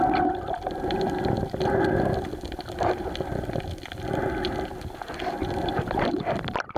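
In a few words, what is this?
water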